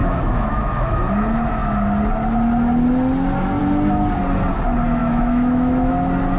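Nissan 350Z's 3.5-litre V6 held at high revs in first gear as the car slides through a handbrake drift entry, the engine note climbing slowly, with tyres squealing. Heard from inside the cabin.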